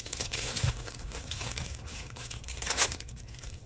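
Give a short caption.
Trading-card pack wrappers crinkling and tearing.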